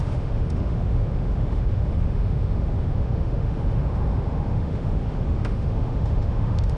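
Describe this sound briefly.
Steady roar of churning water in the dam's outflow, mixed with wind buffeting the microphone.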